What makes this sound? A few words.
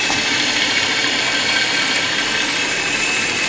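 electric motor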